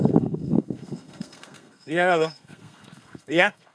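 Dogs growling in a brief scuffle during about the first second, followed by two short, wavering vocal calls.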